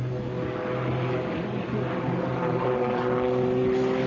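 Propeller-driven aerobatic airplane flying overhead, its piston engine running with a steady tone.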